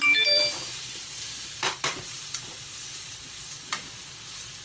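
Cabbage sizzling in a frying pan as it is stir-fried. A short ringing clink comes near the start, and there are a few sharp clicks of the utensil against the pan, twice around two seconds in and once near four seconds.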